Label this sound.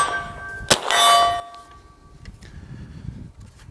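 gunshot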